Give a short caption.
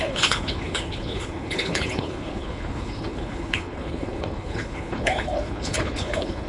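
A cat crunching dry kibble: irregular sharp crunches and clicks over a steady low outdoor background, with a few faint bird calls.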